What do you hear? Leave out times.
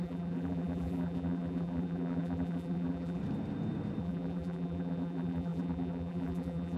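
Airliner cabin noise on final approach and landing: a loud, steady engine and airflow drone with a low hum.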